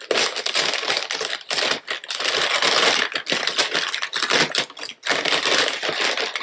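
Brown paper fast-food bag rustling and crinkling as its taped-shut top is torn open by hand, a dense run of small crackles with a brief pause about five seconds in.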